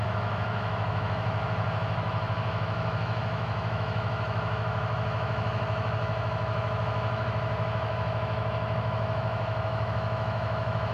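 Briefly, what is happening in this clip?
EMD SD70-series diesel helper locomotives running under heavy load to start a loaded coal train.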